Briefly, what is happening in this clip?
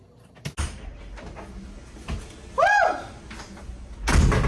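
A door opening with a sharp click.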